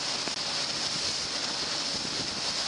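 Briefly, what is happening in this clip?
Boat engines running at speed under a steady rush of water and spray, with wind on the microphone.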